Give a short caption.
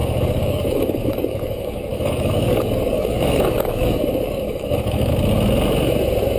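Suzuki V-Strom 650's 645 cc V-twin engine running as the motorcycle rides along a dirt trail, its note rising and easing with the throttle. A few sharp knocks and rattles from the bike over the bumpy ground.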